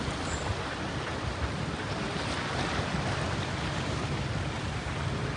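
Wind blowing on the microphone outdoors: a steady rushing noise with an uneven low rumble from gusts buffeting the mic.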